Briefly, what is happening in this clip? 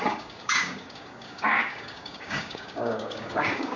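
Small dog giving short, sharp play barks, about six in quick succession.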